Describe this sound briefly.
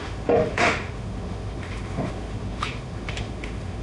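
Bowls, utensils and ingredients being handled on a kitchen counter: scattered clicks, light knocks and rustling.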